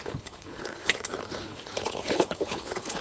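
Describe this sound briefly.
Harness and trace-chain hardware clinking and rattling as a hitched draft-horse team shifts about at a sled.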